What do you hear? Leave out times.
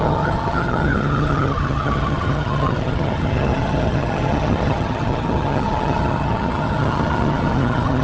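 Kawasaki Ninja ZX-10R's inline-four engine under riding load, its pitch rising under throttle and falling back several times, over steady wind rush.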